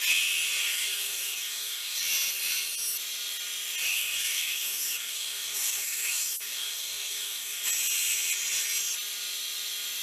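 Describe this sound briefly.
Belt grinder running with a steady motor hum as a steel knife blade, forged from a recycled pry bar, is pressed to the old belt in repeated hissing passes to grind off forge scale.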